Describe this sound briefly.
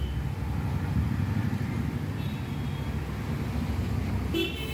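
Road traffic: engines running steadily, with car and motorbike horns tooting again and again.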